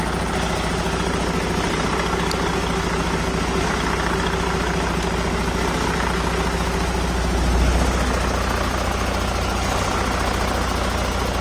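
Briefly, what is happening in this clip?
2018 Detroit Diesel DD13 12.8-litre inline-six diesel, out of the truck as a loose engine assembly, idling steadily, with one brief swell late on.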